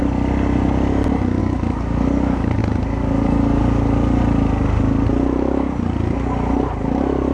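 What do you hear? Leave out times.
Suzuki four-stroke single-cylinder dual-sport motorcycle engine running while the bike is ridden along a sandy dirt trail, its note rising and dipping with the throttle. Clatter and scraping from the bike going over the rough ground run underneath.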